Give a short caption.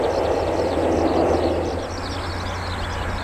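Boeing 737-800's CFM56-7B turbofans running at low power as the airliner taxis after landing.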